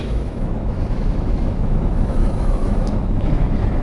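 Low steady rumble picked up by the lectern microphone, with a sharp click near the start and a fainter one about three seconds in, as equipment on the lectern is handled.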